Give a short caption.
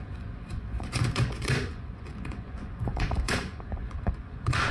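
Bottom cover of a Lenovo ThinkPad E14 Gen 5 being pried off with a plastic pry tool.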